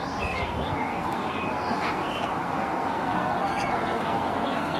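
Outdoor ambience of scattered short bird chirps and twitters over a steady background noise.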